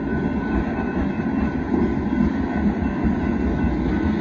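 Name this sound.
freight train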